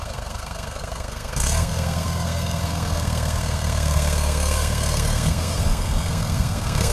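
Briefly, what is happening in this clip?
Mahindra 585 DI tractor's four-cylinder diesel engine running as it pulls a trolley heaped with soil.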